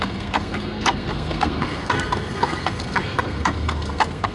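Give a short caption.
A shod horse's hooves clip-clopping at a steady walk on hard pavement, with faint street noise behind.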